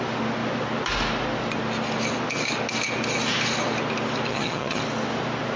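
Metal suspension parts, a coil spring and a threaded coilover sleeve, being handled on a workbench: one sharp clink about a second in, then a run of small clicks and knocks, over a steady shop hum.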